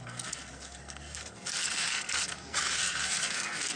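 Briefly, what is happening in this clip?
Crackling and crinkling of yellow paper burger wrappers being handled as the burgers are held and eaten.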